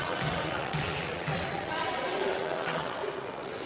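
A basketball being bounced on a wooden court floor in a steady dribble, about two bounces a second, then one more bounce near the three-second mark, as a player dribbles at the free-throw line.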